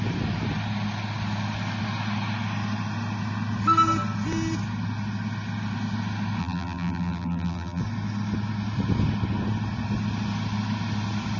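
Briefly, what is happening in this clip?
Agrico 4+400 tractor's diesel engine running steadily in the distance, a low, even drone that grows slowly louder as the tractor comes closer.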